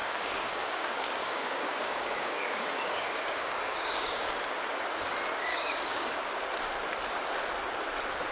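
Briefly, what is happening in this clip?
Shallow river flowing over a stony bed, a steady, even rush of water. Faint, scattered bird chirps sound above it.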